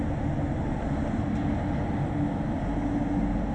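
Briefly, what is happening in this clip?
Steady rush of compressed air from a gravity-feed spray gun spraying car paint, over the low rumble of the spray booth's airflow.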